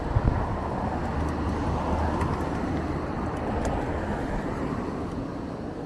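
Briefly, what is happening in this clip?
Road traffic.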